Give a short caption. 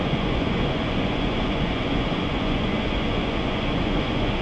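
Automatic car wash gantry running alongside the car, a steady rushing noise without let-up, heard muffled through the closed car's cabin.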